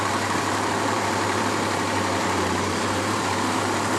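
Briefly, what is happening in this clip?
UNIMAT track tamping machine's diesel engine and hydraulics running steadily and loudly.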